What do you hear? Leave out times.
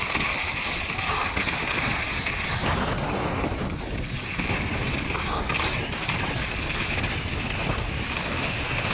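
Wind rushing over the microphone together with the rattle and crunch of a mountain bike's tyres on loose gravel as it descends at speed.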